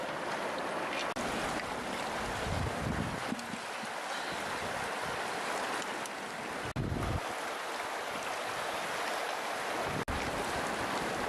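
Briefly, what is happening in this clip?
River water running steadily over rocks, with a few short low knocks from handling the wok.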